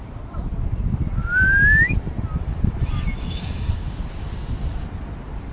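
Wind rumbling on the microphone, with one short rising whistle about a second in.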